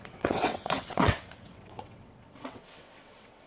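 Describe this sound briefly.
Plastic and foil ration packaging crinkling as it is handled, with scattered crackles.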